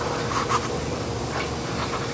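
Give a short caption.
Steady room hum with faint scratching and a few scattered light clicks.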